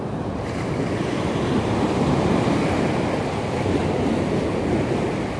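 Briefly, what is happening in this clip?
Small surf breaking and washing up on a sandy beach.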